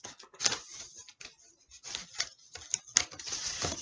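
Duct-taped corrugated cardboard being folded and pressed tight by hand: irregular crinkles, taps and scrapes, with a couple of sharper clicks about two and a half seconds in.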